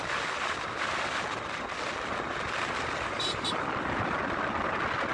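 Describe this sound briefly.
Wind rushing over the microphone on a moving motorcycle, mixed with road and engine noise, swelling and fading in gusts.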